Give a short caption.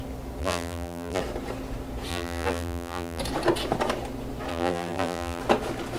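Cardboard boxes and paper packaging being handled and opened: faint, irregular taps, scrapes and rustles, over a steady low hum.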